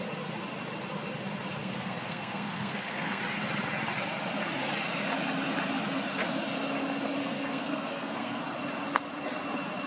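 Steady background noise with a faint low hum, broken by a single sharp click about eight and a half seconds in.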